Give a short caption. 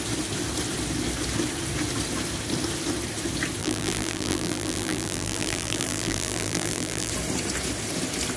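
Steady heavy rain falling on a wet, puddled walkway, drops splashing into standing water.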